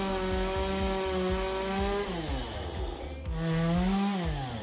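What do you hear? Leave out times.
Chainsaw cutting into a log, running at a steady high speed.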